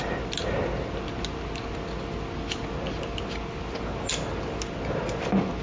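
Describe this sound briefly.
Convertible snap ring pliers being switched from expanding to compressing.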